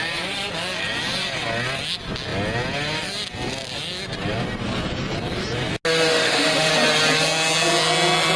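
Several mini ATV quad engines revving up and down and overlapping as the quads pull away. After a cut about six seconds in, a row of mini quads idles steadily.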